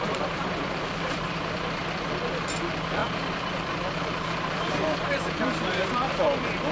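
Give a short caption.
Indistinct chatter of many voices over a steady low hum of an idling engine.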